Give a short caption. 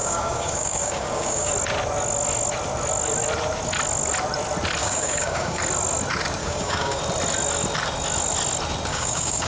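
Thoroughbred horse galloping on turf.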